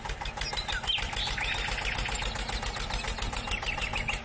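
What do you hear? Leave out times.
Mini toy tractor running and driving a homemade juicer by a rubber-band belt: a steady, engine-like sound with a rapid, even pulse.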